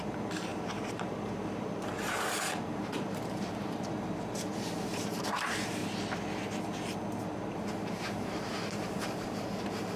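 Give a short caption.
Paper being handled on a wooden tabletop.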